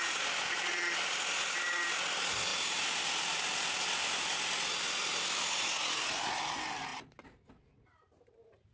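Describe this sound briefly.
Electric angle grinder with an abrasive disc sanding a wooden knife handle, running loud and steady.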